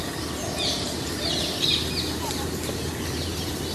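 Birds chirping in short, repeated high calls, over a low steady hum.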